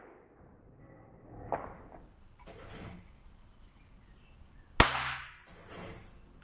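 A single sharp sport pistol shot about four and a half seconds in, with a brief ringing tail, fired in duel (rapid-fire) training. A softer knock sounds about one and a half seconds in.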